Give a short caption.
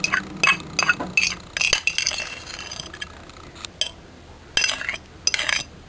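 A metal spoon clinking and scraping against a dish while soupy meat-substitute mixture is scooped and spread onto a tortilla: a run of short, irregular clinks and scrapes.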